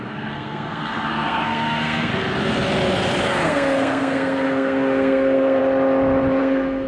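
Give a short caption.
Porsche 997 GT3 Cup race car's flat-six engine passing at speed.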